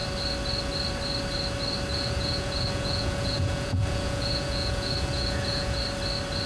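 A cricket chirping in a regular train of short high chirps, about three a second, pausing briefly near the middle. A faint steady hum runs underneath, and a single low thump comes about three and a half seconds in.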